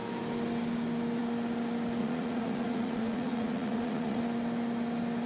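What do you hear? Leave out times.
Cummins KTA50-G8 V16 diesel generator set running steadily, a loud even engine drone with a strong hum.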